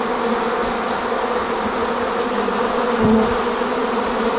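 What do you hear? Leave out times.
Steady buzzing hum of a large honeybee colony clustered thickly on the front of its hive.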